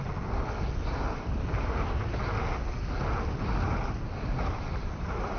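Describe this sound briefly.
Wind rushing over the microphone at riding speed, with the rattle and knocking of a Commencal Supreme DH29 downhill mountain bike rolling fast over a dirt trail.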